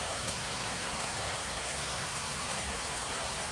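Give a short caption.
Steady hiss of rain falling on broad wet leaves, with a few faint drip ticks.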